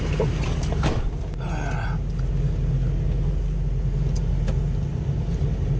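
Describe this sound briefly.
Ford pickup truck engine idling steadily, heard from inside the cab.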